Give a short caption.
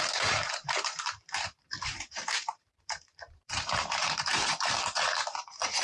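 A clear plastic parts bag crinkling and tearing in gloved hands, in short irregular bursts of crackle, with the plastic bricks inside rattling and clicking as it is opened and emptied.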